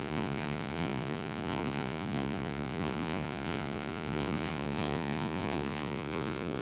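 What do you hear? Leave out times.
John Deere 1433 small square baler working at full tilt, pulled by a tractor: a steady loud mechanical clatter with rapid, repeated clacking from the plunger and moving parts as hay is compressed and pushed out along the bale chamber.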